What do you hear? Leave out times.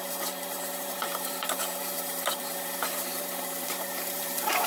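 Fried rice sizzling in a nonstick frying pan while a wooden spatula stirs and scrapes it, with scattered taps against the pan.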